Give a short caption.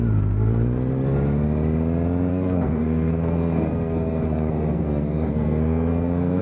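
Kawasaki Z900 inline-four through a LeoVince LV10 Carbon slip-on silencer, heard close to the exhaust while riding. The engine note climbs under throttle and falls back in long sweeps, with several sudden drops in pitch at gear changes.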